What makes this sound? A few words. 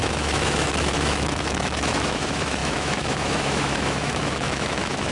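aircraft engine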